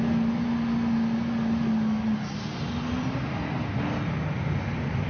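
Lifted Ford pickup truck's engine running with a steady low drone as the truck rolls forward, its pitch dipping and then climbing about halfway through as the throttle comes on.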